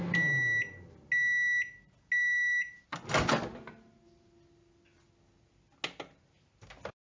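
Microwave oven finishing its cycle: the running hum winds down, it beeps three times, then the door latch pops open with a clunk. Two softer clicks follow near the end.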